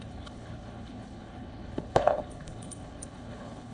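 Light metallic jingling of a dog's collar tags as the dog moves and works at a celery stalk, with one brief louder sound about two seconds in.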